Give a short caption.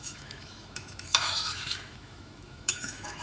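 A metal utensil scraping and clinking against ceramic plates in a few short strokes as diced tomatoes are scooped onto lettuce.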